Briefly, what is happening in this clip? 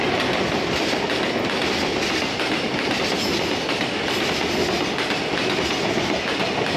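Freight train of container flatcars passing close by, wheels clattering over the rail joints.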